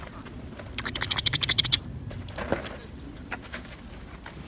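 Mountain bike coasting down a rocky dirt trail. For about a second the rear hub ticks fast and evenly, then a single knock comes as a tyre strikes rock, over the faint rumble of the tyres rolling.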